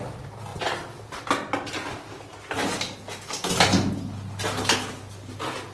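Irregular footsteps and scuffs on the floor of a mine tunnel, about one or two a second, over a steady low hum.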